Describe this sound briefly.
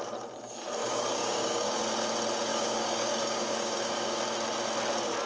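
Car alternator converted to an electric motor, running on three 12-volt batteries in series and spinning a jackshaft through a V-belt with no load, since the rear chain is not yet hooked up. It gives a steady motor whir.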